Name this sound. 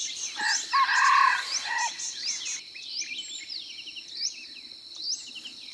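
rooster crow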